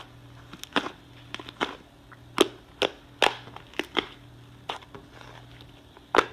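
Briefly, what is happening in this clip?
Freshly activated fluffy slime, made of glue, shaving cream and soap set with contact solution, being kneaded and squeezed by hand.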